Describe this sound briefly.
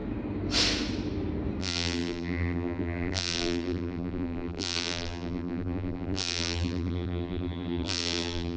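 Kapalbhati pranayama breathing.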